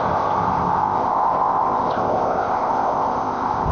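Outdoor ambience: a steady hiss with a few faint bird chirps, and a low rumble coming in near the end.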